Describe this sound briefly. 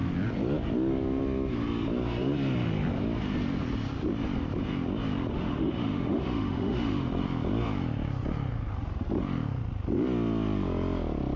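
A motocross bike's engine revving up and easing off over and over, its pitch rising and falling through the gears, heard from on board the bike.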